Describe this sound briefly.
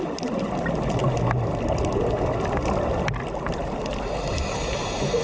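A scuba diver's regulator breathing, heard underwater.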